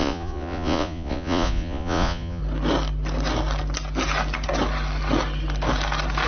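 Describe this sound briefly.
Crushed ice being bitten and chewed up close: a rapid, irregular run of crisp crunches, over a steady low electrical hum.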